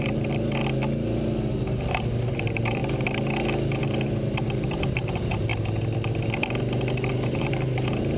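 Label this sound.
ATV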